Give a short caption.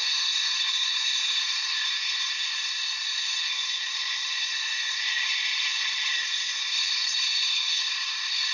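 Bandsaw running and cutting a curved arch out of a wooden board, a steady machine whine with the blade in the wood.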